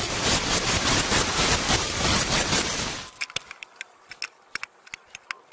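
A loud, steady hiss that cuts off about three seconds in, followed by a scatter of light clicks and taps as a metal plate is handled and laid over the cut-open sump.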